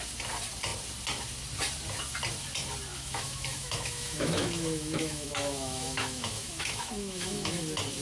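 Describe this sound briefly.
Sliced onions sizzling in a hot non-stick frying pan while wooden chopsticks and a wooden spatula stir them, tapping and scraping against the pan many times.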